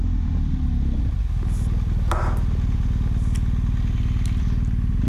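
BMW R1200GS boxer-twin engine running at a steady low speed, its pitch rising near the end as the bike accelerates.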